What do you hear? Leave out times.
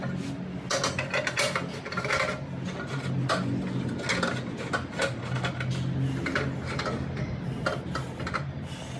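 Stainless-steel pan supports and brass burner caps clinking and knocking as they are set onto a glass-top gas stove's burners.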